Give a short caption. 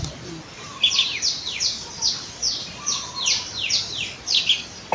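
Young streak-eared bulbul calling: quick runs of short, high, downward-sliding notes, repeated throughout, with sharp clicks scattered among them.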